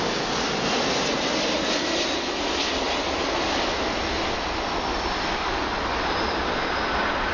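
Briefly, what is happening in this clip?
Airbus A330-300's twin GE CF6-80E1 turbofan engines on landing approach: steady jet noise with a high fan whine that slowly falls in pitch as the airliner flies past.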